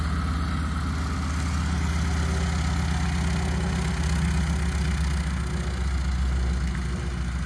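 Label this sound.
aircraft engine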